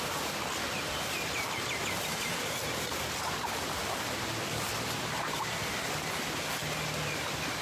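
Steady faint hiss of falling rain. A bird calls a quick run of short chirps a little over a second in, and there are a few sharp clicks and some brief faint calls later.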